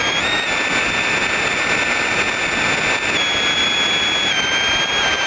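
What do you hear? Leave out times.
RC plane's electric motor and propeller whining over a heavy rush of wind, heard from the aircraft itself.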